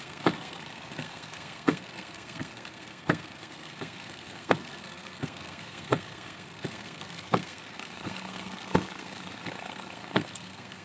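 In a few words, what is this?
windscreen wiper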